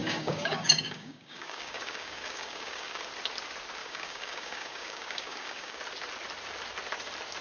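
Steady rain falling, an even hiss that starts about a second in. Before it there is a moment of voices and a clink at a dining table.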